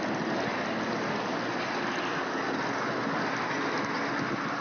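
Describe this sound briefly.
Steady outdoor background hiss, wind-like.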